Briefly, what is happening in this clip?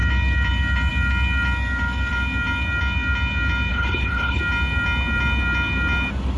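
Railroad crossing bell ringing steadily over the low rumble of a departing Union Pacific freight train's rear locomotives.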